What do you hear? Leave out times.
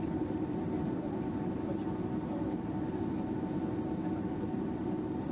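Steady cabin drone inside a Boeing 767-300ER on the ground with its jet engines at low power, a low hum with a fainter, higher whine over it and no change in level.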